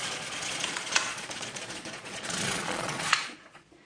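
Silver Reed LK150 knitting machine carriage pushed across the plastic needle bed to knit one row: a steady clattering rattle with a couple of sharp clicks. It stops about three and a half seconds in.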